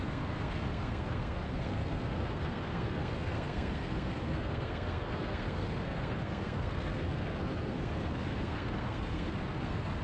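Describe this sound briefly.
Heavy wind noise buffeting the microphone while riding a Kawasaki Z250 motorcycle at speed, with the engine drone faintly underneath.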